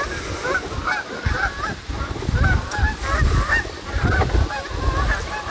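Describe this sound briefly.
A flock of birds calling continuously, many short overlapping calls at once, with irregular low rumbling thumps underneath.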